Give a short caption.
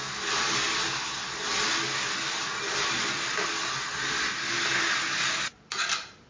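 Hand-cranked rotary vegetable grater shredding carrots against its perforated steel drum.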